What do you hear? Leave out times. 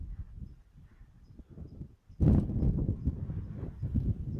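Wind buffeting the microphone in irregular gusts.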